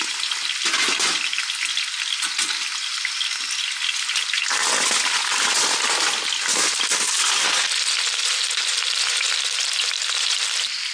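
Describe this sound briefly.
Shrimp and vegetables sizzling in oil in a frying pan while being stirred.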